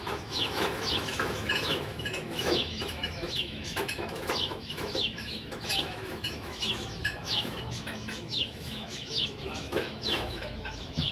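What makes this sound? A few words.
bird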